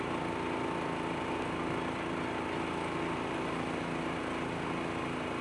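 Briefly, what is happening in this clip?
Front-mounted U-Mount leaf blower on a John Deere 1025R compact tractor running steadily at high speed, its small engine and fan making a constant loud drone as it blows leaves. The tractor's own engine runs underneath.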